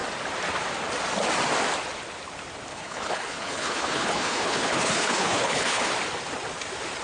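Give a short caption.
Lakeshore wind and waves.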